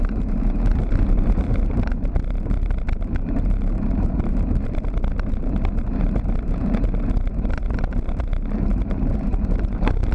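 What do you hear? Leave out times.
Mountain bike riding fast over rough ground: wind rushing over the microphone, with a constant rattle and many small knocks from the bike and camera mount.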